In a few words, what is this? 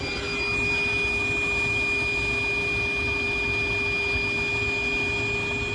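air pump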